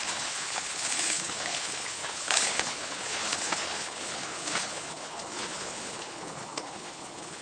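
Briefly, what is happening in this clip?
Tarp fabric rustling and crinkling in irregular bursts as it is handled from inside and pushed up on a trekking pole.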